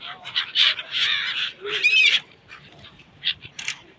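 A flock of gulls calling: a quick run of harsh, overlapping calls for the first two and a half seconds, then a few short calls near the end.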